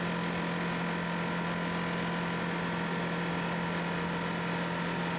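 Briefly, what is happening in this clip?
Ducati Multistrada V2S's 937 cc L-twin engine running at an unchanging, steady pitch, with an even rushing noise over it.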